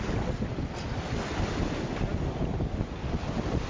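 Wind buffeting the microphone on the deck of a sailing yacht under way, with sea water rushing along the hull: a steady, rough rush with a heavy low rumble.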